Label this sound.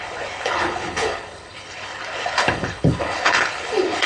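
tools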